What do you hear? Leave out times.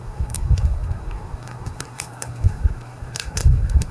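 Hands pressing and squeezing into loose crushed gym chalk powder: soft, uneven low crunches and squishes, with a few sharp little crackles of lumps breaking.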